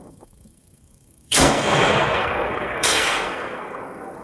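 A single precision-rifle shot: a loud sharp crack, a second sharp crack about a second and a half later, then a long rolling echo that fades away.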